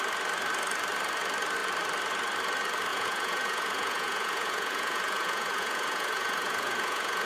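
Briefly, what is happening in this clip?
Cine film projector running steadily: an even mechanical noise with a thin high tone held through it.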